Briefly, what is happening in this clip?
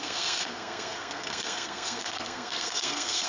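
Crisp paper pages of a handmade journal being turned and handled: short rustling swishes of paper with sharp little ticks.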